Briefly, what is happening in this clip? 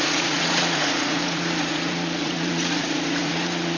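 Boat engine running steadily at a fixed pitch, with the noise of waves and wind.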